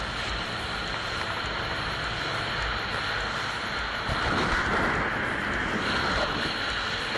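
Steady wind and road noise of a car driving at speed, picked up by an action camera mounted on the outside of the car. The rush swells louder for a second or two about halfway through.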